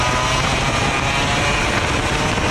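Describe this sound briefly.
Racing kart engine heard from the driver's seat, revving up and down through the laps: the pitch climbs on the straights and drops off into the corners, over a steady rush of noise.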